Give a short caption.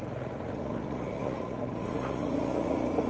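Vehicle engine running steadily under load.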